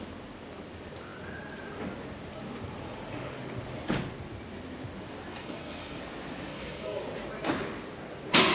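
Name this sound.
street ambience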